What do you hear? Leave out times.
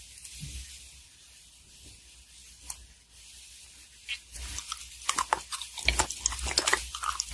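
Close-miked eating sounds of chocolate and chocolate cake: scattered bites and chewing.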